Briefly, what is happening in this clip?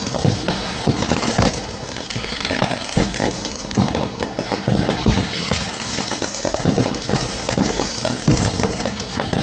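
Fireworks and firecrackers going off in quick, irregular succession: many sharp bangs and pops over a steady crackling hiss.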